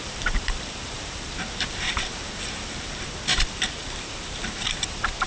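Irregular faint clicks and ticks over a steady hiss, heard underwater through a Water Wolf fishing-line camera moving over a sandy seabed. A quick run of clicks comes near the end, as the camera drags on the bottom and stirs up sand.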